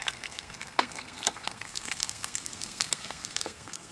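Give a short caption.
Pork belly slices laid with metal tongs into a folding grill pan, a few light clicks.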